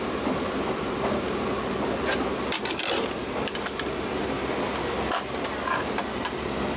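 A fold-out tray table being pulled from a train seat's armrest and opened, with a string of plastic clicks, clacks and rubbing from about two seconds in until near the end. A steady rumble from the moving train's cabin runs underneath.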